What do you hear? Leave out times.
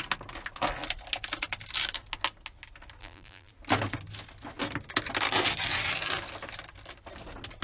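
Plastic protective film being handled and fitted over a sandblast cabinet window: irregular crinkling, crackling and scraping, with a few low thumps in between.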